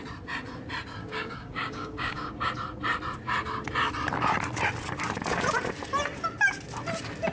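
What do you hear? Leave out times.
English bulldog panting in a quick, even rhythm.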